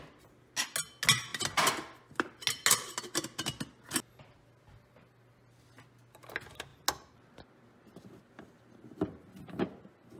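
Metal clinks and knocks of a stainless steel stovetop kettle being handled on the stove, in a quick run of sharp clatters over the first four seconds, followed by a few scattered clicks and knocks.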